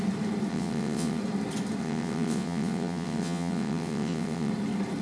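Large pot of water heating on the stove at a boil, giving a steady low rumbling hum with a few faint ticks.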